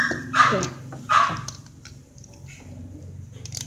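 A dog barking three times in quick succession, followed by a few light clicks of plastic toy parts being handled near the end.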